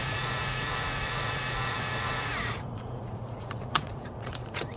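Cordless flaring tool's motor whining steadily as it works the copper line-set end, then winding down and stopping a little under three seconds in, followed by a few light clicks of the tool being handled.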